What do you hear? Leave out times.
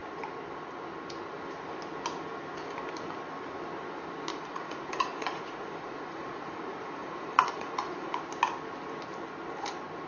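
Metal spoon clinking and knocking against a non-stick frying pan while tomato paste is scraped off it into the sauce. The sharp clinks come singly and in quick runs.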